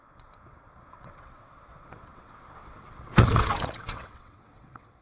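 River white water rushing over a small weir, growing louder as the kayak approaches; about three seconds in, a loud splash as the kayak drops through and water breaks over the deck and microphone, dying away within a second.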